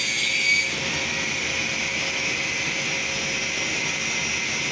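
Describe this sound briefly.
Angle grinder with a sanding disc running with a steady high whine as it grinds the face of an engine valve being refaced, the valve turned by the rig's motor.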